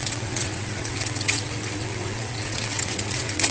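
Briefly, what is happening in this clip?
Thin plastic bag crinkling in a child's hands as he handles it to get the toy part out, in scattered small crackles, over a steady low hum.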